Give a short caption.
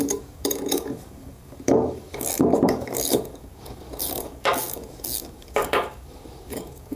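Two 7/16 wrenches clicking and clinking against the nuts on the threaded tie-rods of a stacking air-valve block as the nuts are loosened. The sound comes in several short bursts of rapid metal clicks.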